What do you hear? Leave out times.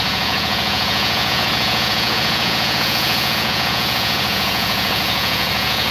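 Large vertical band saw running and ripping lengthwise through a thick wooden slab: a steady, loud cutting noise over the constant low hum of the saw's motor.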